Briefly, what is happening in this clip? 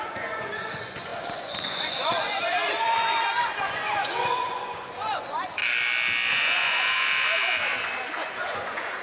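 Gym noise at a youth basketball game: shouting and cheering voices with a basketball bouncing on the hardwood, echoing in a large hall.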